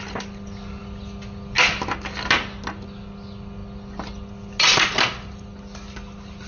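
Metal parts of a welding electrode holder clicking and clattering against a steel workbench as it is taken apart by hand: a couple of sharp clicks about two seconds in and a quick cluster of them about five seconds in, over a steady low hum. The sound cuts out briefly near the end.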